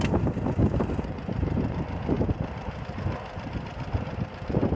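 John Deere 60 tractor's two-cylinder engine running at low speed as the tractor drives across grass, a steady stream of rapid low exhaust beats.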